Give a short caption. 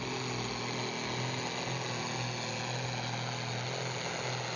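Turbocharged diesel engine of a New Holland sport-class pulling tractor running flat out under heavy load as it drags the weight sled, a loud, steady drone that holds its pitch throughout.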